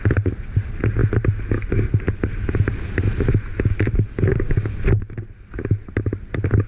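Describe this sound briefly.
Skis rushing through deep powder snow, with wind rumbling on a chest- or helmet-mounted action camera's microphone.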